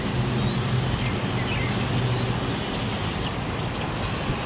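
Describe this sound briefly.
Steady low rumble of distant GE C44-9W diesel locomotives pulling a freight train slowly, mixed with wind on the microphone.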